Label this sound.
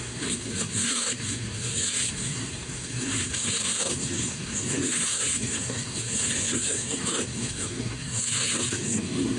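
fabric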